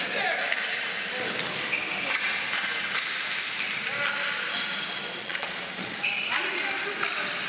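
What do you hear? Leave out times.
Ball hockey play in a large arena: sticks clacking on the ball and the hard floor in scattered sharp knocks, mixed with indistinct shouting from players and spectators.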